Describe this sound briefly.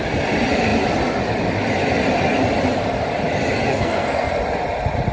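Passenger express hauled by an EP07 electric locomotive approaching and running through a station without stopping.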